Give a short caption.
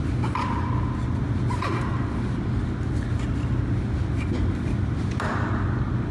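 Three light metal knocks as the stainless steel cover of a Watts 957 reduced-pressure backflow preventer is handled and slid along the valve body; the first rings briefly. A steady low hum underneath.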